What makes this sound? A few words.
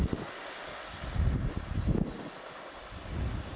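wind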